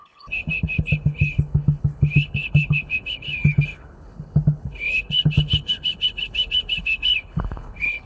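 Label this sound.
emu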